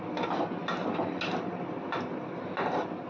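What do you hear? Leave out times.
Wooden spatula clicking and scraping against a non-stick kadai while stirring coconut milk into a simmering tomato-onion masala, in many sharp, irregular knocks.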